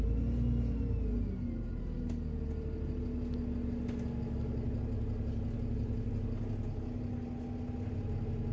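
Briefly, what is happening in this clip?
Diesel engine of an Alexander Dennis Enviro400 double-decker bus, heard from inside the bus: a heavy rumble whose note climbs and drops again and again as the bus accelerates through its gears.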